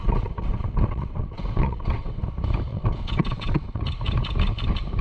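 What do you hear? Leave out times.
Loud, rough breathing through a gas mask's filter, going steadily on, with footsteps and gear clattering.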